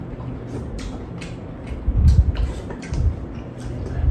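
Eating at a table: scattered light clicks of spoons and chopsticks against bowls, with soft chewing.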